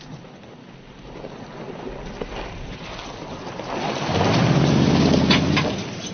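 Toyota Tundra TRD Pro pickup's 5.7-litre V8 getting louder as the truck drives down a dirt track toward and past the listener, loudest about three and a half to five and a half seconds in, then fading. Tyres crunch and click on the gravel as it passes.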